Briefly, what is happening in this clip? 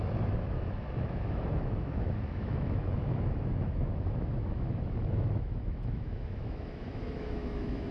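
Car driving along at steady speed, heard from inside the cabin: constant engine, tyre and wind noise.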